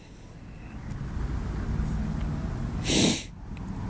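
Steady low outdoor rumble that swells over the first two seconds, with a short breathy rush of noise about three seconds in.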